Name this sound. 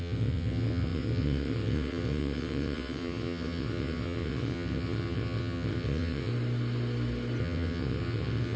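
washing machine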